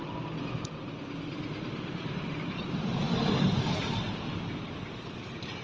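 Road traffic noise from passing heavy vehicles, swelling as a large vehicle goes by about two and a half to three and a half seconds in, with a sharp click about half a second in.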